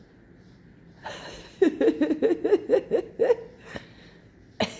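A woman laughing in a quick run of short bursts that starts about a second in and lasts a couple of seconds, then a single click and another short laugh near the end.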